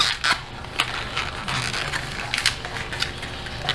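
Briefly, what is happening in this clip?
Hard plastic blister pack being handled and opened: irregular crackles and sharp clicks.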